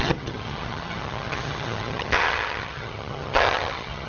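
A sharp knock just after the start, then two swells of rustling and scraping, handling noise from someone moving about in a car's doorway, over a steady low hum.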